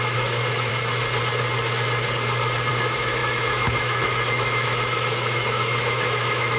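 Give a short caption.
Magic Bullet personal blender running at a steady pitch with a low hum and a thin high whine, blending a drink.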